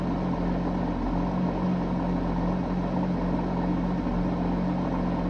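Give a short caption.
Porsche 911 GT3's flat-six engine running at a steady speed, heard inside the cabin as a constant low drone of about 72 dB, with Killmat sound deadening fitted behind the rear interior.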